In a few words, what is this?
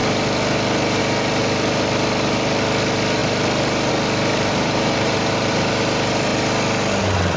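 fire engine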